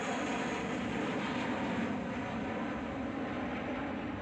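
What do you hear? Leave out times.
Airbus A320 jet engines at takeoff thrust as the airliner climbs out.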